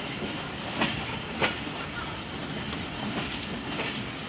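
Passenger coach of a moving train running on the track, a steady rumble with the wheels clacking over rail joints now and then.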